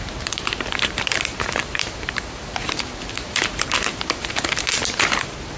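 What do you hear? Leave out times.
A squirrel monkey handling and tugging at the plastic wrapper of a McDonald's toy, trying to open it: bursts of crinkling and rustling that come and go with short pauses.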